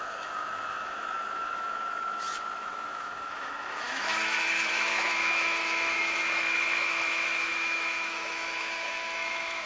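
Motor of an RC model lobster boat running with a steady whine that, about halfway through, jumps to a louder, different pitch and holds there.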